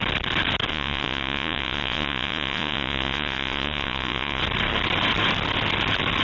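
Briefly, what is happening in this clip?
Small racing engine of a caged oval kart heard from on board, running hard at a nearly steady pitch, with a rushing noise over it.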